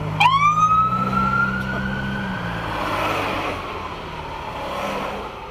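Emergency vehicle siren giving one rising wail: it sweeps up sharply about half a second in, keeps climbing slowly for about two seconds, then fades. It is heard from inside a car with the engine humming underneath, and traffic noise swells as a vehicle passes near the end.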